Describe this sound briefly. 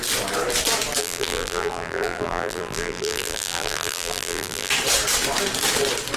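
Foil trading-card packs crinkling and being torn open by hand, with cards handled between them.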